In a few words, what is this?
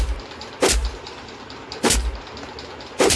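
thumps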